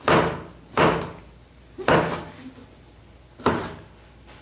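Kitchen knife chopping on a cutting board: four separate strokes at uneven gaps of about a second or more.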